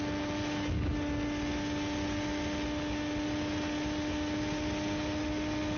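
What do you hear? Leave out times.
Motorcycle engine running hard at high speed.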